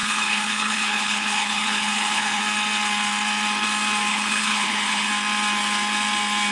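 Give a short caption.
A few small clicks and knocks.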